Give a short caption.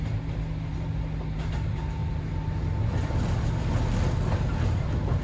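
JR 103 series electric train's MT55 DC traction motors running at speed, heard from inside the car over the rail noise.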